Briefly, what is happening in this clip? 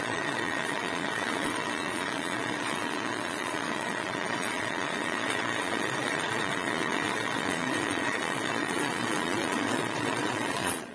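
Electric countertop blender running steadily, chopping chunks of raw tomato, raw mango and herbs into a coarse chutney.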